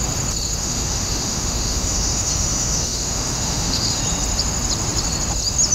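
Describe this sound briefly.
Steady high-pitched insect chorus with a regular pulse, heard through a trail camera's microphone and sped up to double speed.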